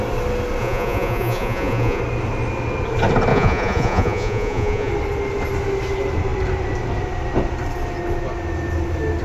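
Seibu 2000 series electric train running, heard from inside the car: a steady rumble with whining tones that slowly fall in pitch. Two brief knocks come about three and a half and seven and a half seconds in.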